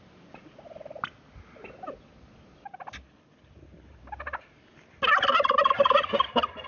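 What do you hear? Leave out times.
Domestic turkeys calling with a string of short clucks and chirps.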